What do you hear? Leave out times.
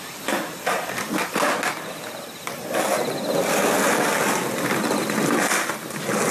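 Skateboard wheels rolling over rough concrete, with many sharp clacks of the board hitting the ground as tricks are tried.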